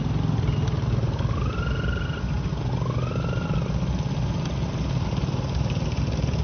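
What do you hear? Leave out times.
Old tractor engines running steadily.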